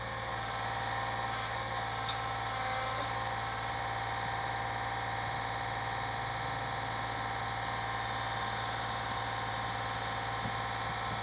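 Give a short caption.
A brick lorry's diesel engine runs steadily, driving the hydraulics of its truck-mounted crane, a continuous drone with a whine held on several tones.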